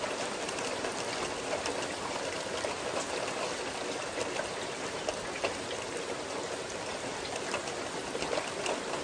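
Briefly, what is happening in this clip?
Steady rain falling: an even, unbroken hiss with scattered sharper ticks of single drops landing.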